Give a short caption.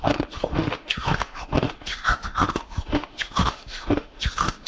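Close-miked crunching and chewing of carbonated ice, the frosty, porous white ice bitten off a block: dense, irregular crisp crunches one after another.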